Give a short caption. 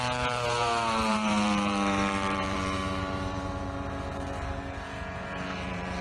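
Engine and propeller of a radio-controlled F8F Bearcat warbird model flying past.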